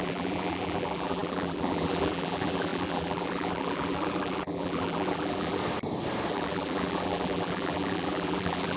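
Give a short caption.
Steady rush of water pouring through a spillway, an even unbroken noise.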